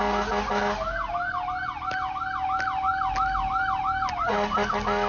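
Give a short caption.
Emergency-vehicle sirens sounding together.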